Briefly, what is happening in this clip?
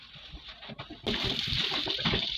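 A few faint knocks and rubbing.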